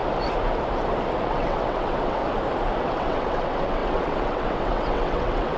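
Steady rushing of a shallow river flowing over a rocky bed.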